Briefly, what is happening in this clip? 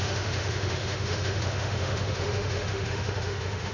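1971 GMC half-ton pickup's 350 cubic-inch V8, breathing through dual exhaust, idling steadily.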